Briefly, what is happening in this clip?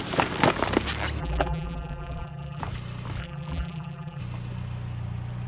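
A car tyre rolling over hard plastic objects such as flower pots, pill bottles and a blister pack, cracking and crunching them in several separate bursts of sharp cracks. The car's engine idles steadily underneath.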